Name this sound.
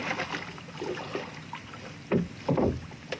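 water lapping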